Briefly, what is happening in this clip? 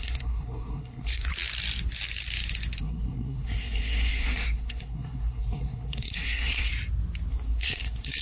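Ultralight baitcasting reel working in short, irregular spurts of gear and drag clicking while a big carp fights on light line with a loose drag. A thin steady high tone runs underneath.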